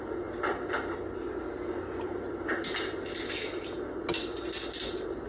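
Metal kitchen utensils clinking and scraping against pots and pans in short clusters, busiest from about halfway through, over a steady low hum.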